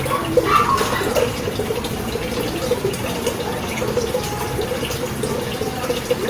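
Water running steadily from a tap while a small white dog is washed on a wet floor.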